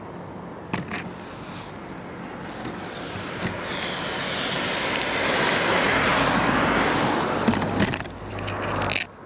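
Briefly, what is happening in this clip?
Quadcopter motors and propellers heard through the onboard camera's microphone, a rushing noise that swells and fades.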